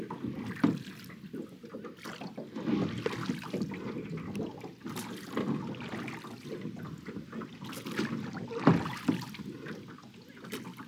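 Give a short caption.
Small rowing boat being rowed: oars dipping and splashing in the lake water.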